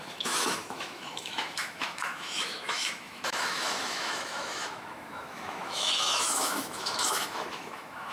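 Eating sounds over a bowl of hot porridge with noodles: scattered light clicks of a spoon and short hissy slurps, with a louder stretch of slurping about five and a half to seven and a half seconds in.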